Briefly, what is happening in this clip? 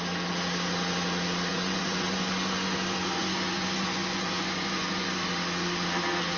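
Sterwins 2500 W electric garden shredder running with a high motor whine. Its pitch dips and recovers again and again as branches are forced into the blade disc, with the wood crackling as it is chewed.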